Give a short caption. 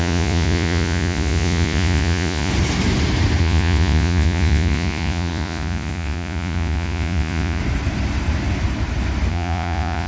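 Union Pacific freight train passing through.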